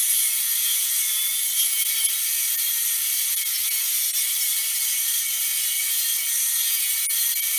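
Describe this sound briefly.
Stark belt and disc sander running while a small wooden disc is pressed against its sanding disc: a steady sanding hiss over a low motor hum.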